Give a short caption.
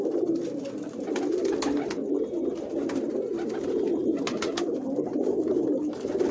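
A loft full of domestic high-flyer pigeons cooing without pause, many birds overlapping into one continuous murmur.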